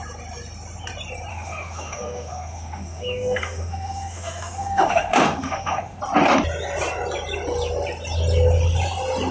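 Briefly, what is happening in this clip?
Birds chirping over a low steady hum.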